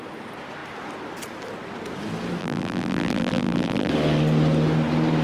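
A motor vehicle's engine hum rises in about two seconds in and grows louder, steady in pitch, over the rush of wind and handling noise from walking.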